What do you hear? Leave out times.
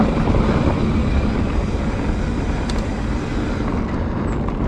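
Lapierre Zesty mountain bike ridden over a rough dirt trail, heard through a chest-mounted GoPro: a steady rush of wind and tyre noise with frequent small knocks and rattles from the bike over the terrain.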